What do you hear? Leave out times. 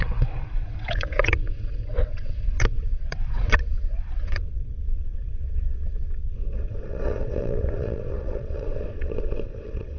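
Muffled water sound with a constant low rumble, as picked up by a camera under water.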